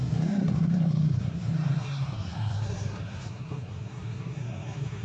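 A motor vehicle's engine running, rising to its loudest about half a second in and then slowly fading.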